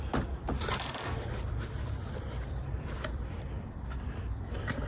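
Metal hand tools clinking: a sharp knock, then a clink with a short high ring about a second in, and a couple of lighter taps near the end.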